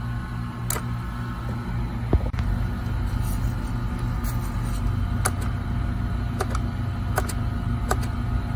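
Short clicks of the instrument-cluster button in a 2017 Mini Cooper being pressed to scroll through the service reset menu, about seven clicks spread unevenly, over a steady low hum in the car cabin. One louder knock comes about two and a half seconds in.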